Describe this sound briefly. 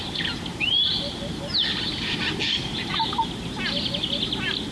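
Several birds calling together in the bush, a busy mix of high chirps and trills.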